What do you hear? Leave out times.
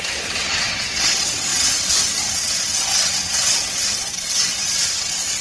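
Manual chain hoists being worked to lower a suspended steel hopper cone.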